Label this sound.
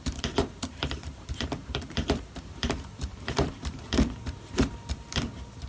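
screwdriver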